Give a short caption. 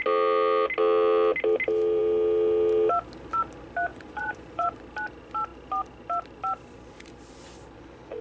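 Dial tone playing through a Sanyo CLT-9581 cordless phone's handset speakerphone, steady but broken by short gaps.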